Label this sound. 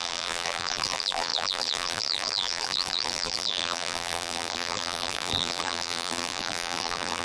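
stream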